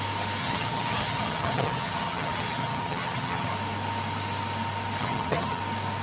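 Wooden spoon stirring frying onions and spices in an aluminium pot, with two knocks against the pot, one about two seconds in and one near the end, over a steady mechanical hum.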